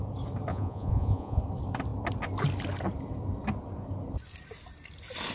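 Wet nylon fishing net being handled on a wooden boat: scattered small clicks and drips over a low rumble. After a break about four and a half seconds in, a short rushing swish as a cast net is thrown.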